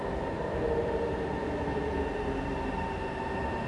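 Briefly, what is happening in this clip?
SMRT C151 electric metro train running into the station platform, a steady rumble with several whining tones.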